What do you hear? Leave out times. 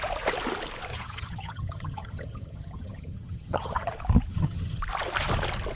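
Water splashing and trickling in uneven spells, with a few dull low knocks.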